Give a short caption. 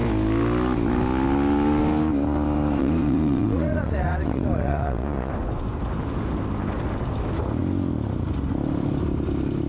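Dirt bike engine running under way, the revs climbing in rising sweeps through the gears and settling back between them, heard close from the rider's own bike.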